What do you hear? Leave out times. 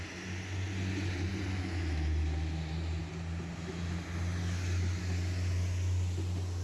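Two coupled DB Regio Talent diesel railcars pulling away. Their engines drone low and loud.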